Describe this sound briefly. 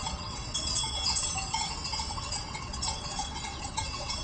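Flock of sheep in a field: a busy, continuous soundscape of many short high notes over a steady background.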